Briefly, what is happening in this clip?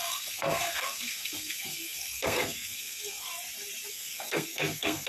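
Onions deep-frying and sizzling in hot oil in a frying pan while a metal slotted spoon scrapes and taps against the pan, lifting the browned onions out and pressing the oil from them.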